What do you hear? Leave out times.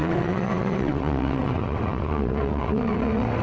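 Porsche 997 R-GT's flat-six race engine, heard from inside the cabin, revving hard and falling again and again as the car accelerates, shifts and brakes. The pitch climbs with each pull and drops sharply at the gear changes.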